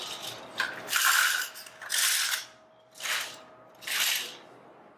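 A platoon moving through the manual of arms in unison: a series of sharp clacks and rattles of hands slapping rifles and rifle parts, about one a second, each slightly smeared because the many rifles don't land exactly together.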